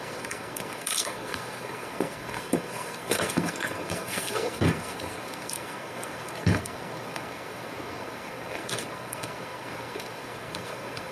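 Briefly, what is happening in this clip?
Irregular light clicks and taps of a small screwdriver and hands on the plastic and metal of a laptop screen assembly as the LCD panel is worked loose from its bezel.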